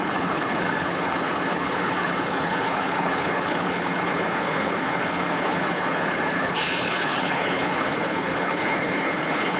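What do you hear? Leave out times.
Heavy diesel road-paving machinery running steadily: a continuous engine drone with a steady hum of several tones.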